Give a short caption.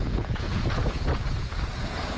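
Mountain bike descending a dirt trail at speed: heavy wind rumble on the microphone over tyre roar, with frequent small clatters from the bike rattling over bumps.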